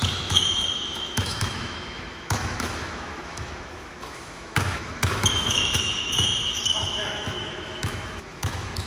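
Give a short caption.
Basketball bouncing repeatedly on a hardwood gym floor during dribbling, with frequent short high-pitched squeaks of sneakers on the wood as players cut and stop.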